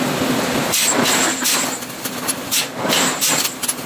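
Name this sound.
forging hammer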